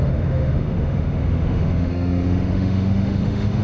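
Subaru Impreza's turbocharged flat-four boxer engine running on the move with road noise, its pitch rising gently through the second half as the car gains speed.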